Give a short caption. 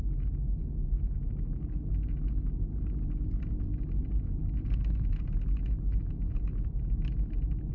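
Steady low rumble of a car driving on a narrow, uneven tarmac road, engine and tyre noise heard from inside the cabin, with short sharper noises now and then.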